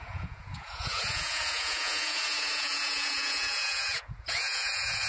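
Electric drill running a homemade countersink bit into a wooden board: one steady run of about three seconds with a high whine, a short stop, then a second, briefer run.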